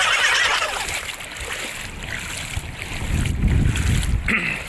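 Water splashing and sloshing around someone wading through shallow seawater, loudest in the first second. Later, strong wind buffets the microphone with a low rumble.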